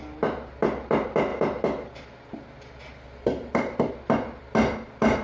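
Sharp knocks on a wooden bench, in two quick runs of six or seven strikes each with a pause between them, each strike ringing briefly.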